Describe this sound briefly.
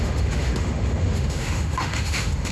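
Badminton rackets striking a shuttlecock during a rally.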